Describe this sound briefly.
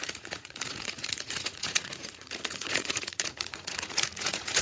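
Crinkly plastic bag being handled and crumpled.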